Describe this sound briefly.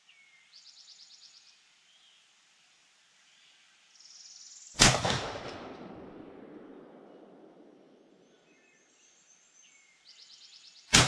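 Three shots from a Browning Gold 10-gauge semi-automatic shotgun firing 3½-inch magnum slugs.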